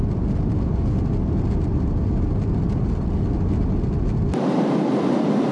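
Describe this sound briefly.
RAF Voyager tanker aircraft noise in three stretches: a steady hum with a held whine as it sits on the ramp.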